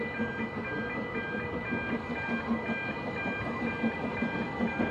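Pair of Ffestiniog Railway Double Fairlie steam locomotives moving slowly through the street with a train, a low regular beat under the sound. Over it a level-crossing warning alarm sounds without a break, two high tones alternating about twice a second.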